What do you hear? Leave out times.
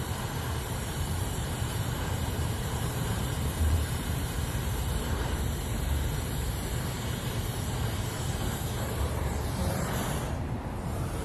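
Brazing torch flame hissing steadily while it heats a copper joint on a thermostatic expansion valve.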